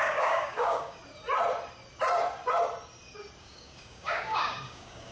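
Dog barking in short, loud bursts, about six in all, irregularly spaced.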